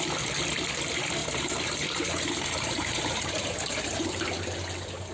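Koi pond water splashing and trickling as a hand stirs it among koi crowding the surface, with small scattered splashes; it grows quieter near the end.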